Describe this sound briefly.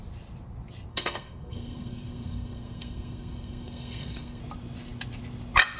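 Sharp metallic clicks and clanks of a pry tool and brake pads against a Mercedes W212 front brake caliper as the pistons are pushed back and the old pad is worked out; three louder clanks.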